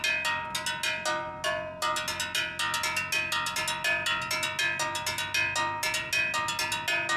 Plaza Echaurren - Gas Seller Percussion
Gas Seller are doing percussion at the back of the truck to announce he is passing by.
Recorded by a MS Schoeps CCM41+CCM8
Región de Valparaíso, Chile, December 2015